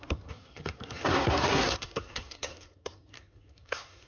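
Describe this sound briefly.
Close-up packing sounds: plastic and foil wrappers crinkling and rustling, and scissors cutting through a clear plastic bag.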